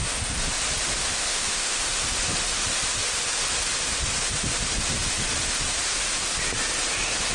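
Steady wind rush and road noise from a Honda Gold Wing 1800 motorcycle riding at a constant speed on a paved road, with no distinct engine note heard.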